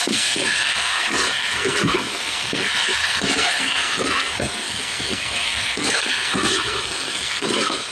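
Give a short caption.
Potato and carrot pieces frying in oil in a metal kadhai, sizzling steadily while a spatula stirs them, with frequent quick scrapes and knocks of the spatula against the pan.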